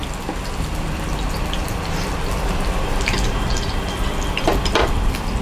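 Minced-chicken patties shallow-frying in a little oil in a nonstick pan: a steady sizzle with scattered pops and crackles, a few sharper ones between about three and five seconds in.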